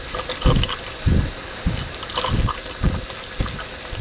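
Bathroom faucet running into a removed PVC P-trap, the water flushing through the pipe and spilling into the sink basin, with a soft low thump about every half second.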